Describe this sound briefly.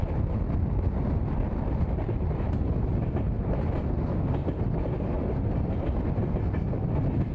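Jan Shatabdi Express passenger train running between stations, heard from aboard: a steady, loud running noise of the coaches' wheels on the rails, with no changes or sudden events.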